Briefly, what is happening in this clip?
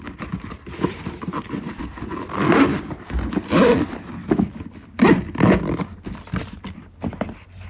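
Gloved hands handling a zip-top cylinder bag.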